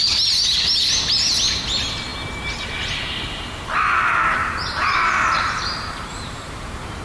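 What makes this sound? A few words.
bird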